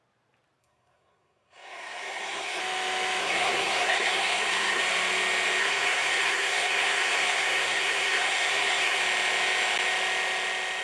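Kenwood Wizzard hand blender running on its chopper bowl, puréeing sliced bananas with milk: a loud, steady motor whine that starts about a second in, swells to full speed and cuts off sharply near the end.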